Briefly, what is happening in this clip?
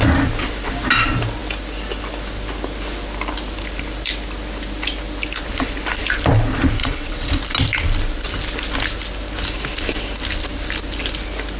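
Close-miked eating sounds of a person eating rice and curry by hand: moist chewing and small mouth clicks, with the squelch of fingers working rice into gravy.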